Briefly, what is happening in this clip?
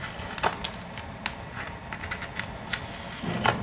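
Carving knife slicing small cuts into a hand-held wooden carving: irregular short, crisp cutting and scraping sounds with quiet gaps between strokes.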